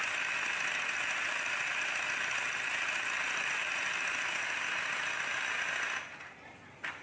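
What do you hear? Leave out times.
Small homemade DC-motor air compressor running steadily, with a faint high whine, as it pumps air into a balloon.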